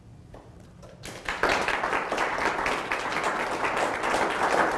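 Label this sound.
applause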